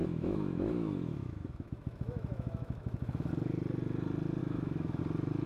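Dirt bike engine revved in quick blips, then idling with a slow, uneven putter, before settling into a steady, stronger note as the bike pulls away.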